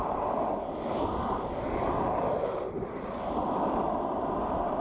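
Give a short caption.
Longboard's yellow urethane wheels rolling fast over asphalt: a steady, loud roar, briefly dipping a couple of times, with wind buffeting the microphone underneath.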